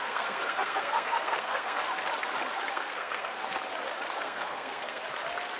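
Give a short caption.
Studio audience applauding and laughing after a punchline.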